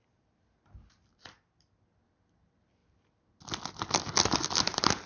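Packing tape and plastic wrapping being ripped off a cardboard shipping box, a rapid tearing and crinkling that starts about three and a half seconds in after a few faint taps.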